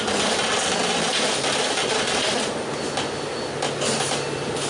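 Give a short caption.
Inside a moving double-decker bus: the engine drones while the cabin fittings rattle continuously.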